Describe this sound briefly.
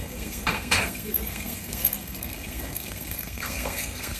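Kitten purring faintly as it is stroked, a steady low rumble with a few soft clicks of handling.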